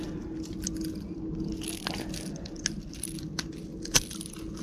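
Light clicks and rattles of a hard plastic Rebel plug and its metal treble hooks being worked out of a bass's mouth by hand, with a sharper click about four seconds in.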